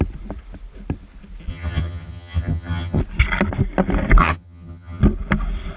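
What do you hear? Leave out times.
Sea water splashing and sloshing against a harbour wall as a drysuited scuba diver climbs out, with irregular knocks of gear against the metal ladder.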